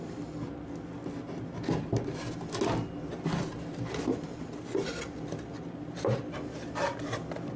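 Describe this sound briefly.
Wooden box sides of old-growth southern yellow pine being pushed together by hand at their interlocking corner joints: scattered, irregular wooden knocks and clicks with some rubbing as the joints seat.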